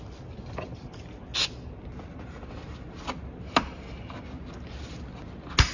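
Upper radiator hose being worked onto the oil filter housing outlet by gloved hands, with rubbing and a few sharp plastic clicks. The loudest click comes about five and a half seconds in. The clicks are the hose's retaining clip snapping over the fitting, the sign that the hose is seated far enough.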